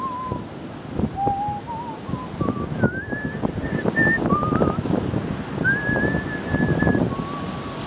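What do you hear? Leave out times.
Sea surf breaking against a breakwater.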